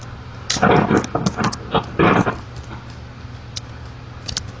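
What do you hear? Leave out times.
Computer keyboard typing.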